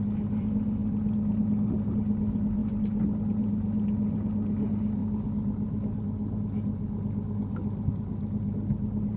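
Evinrude 150 outboard motor idling with a steady, even hum.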